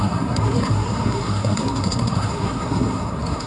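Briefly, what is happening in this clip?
Wind buffeting and road rumble picked up by a handlebar-mounted GoPro action camera while cycling on pavement.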